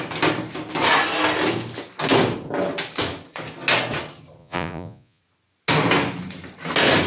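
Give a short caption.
Painted sheet-steel panels of a folding welding booth being unpacked and handled: irregular knocks and clatters against each other and the steel bench, with rustling of the foam packing sheets between them.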